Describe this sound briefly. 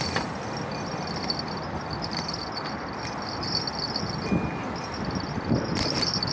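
Bicycle in motion on a paved bike path.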